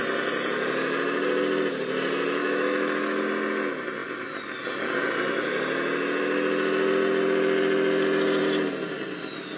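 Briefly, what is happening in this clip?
Engine sound of a radio-controlled wheel loader running under load.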